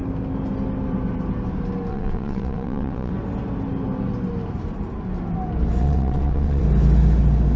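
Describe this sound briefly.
Solaris Urbino 12 city bus heard from inside while driving: engine and drivetrain running steadily, with a whine that glides down and back up in pitch.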